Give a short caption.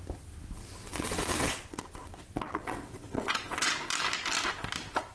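A tarot deck being riffle-shuffled by hand on a wooden table.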